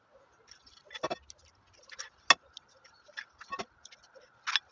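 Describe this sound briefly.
Eggshells tapped and cracked against the rim of a bowl, one egg after another.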